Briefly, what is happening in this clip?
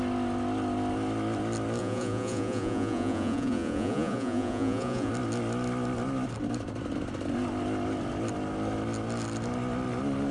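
Two-stroke motocross bike engine, a GasGas MC125, being ridden hard, its note rising and falling over and over as the throttle is opened and closed.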